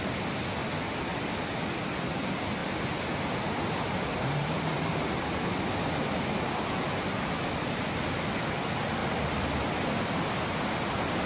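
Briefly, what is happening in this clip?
Steady, loud rush of a river in flood churning through whitewater rapids.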